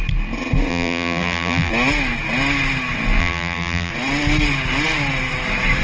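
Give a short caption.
Dirt bike engine on a single-track trail, its pitch rising and falling constantly as the throttle opens and closes and gears change. A few sharp knocks cut through it now and then.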